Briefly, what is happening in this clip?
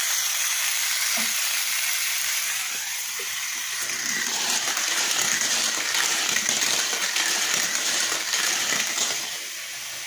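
Light clicks of a plastic toy truck being handled.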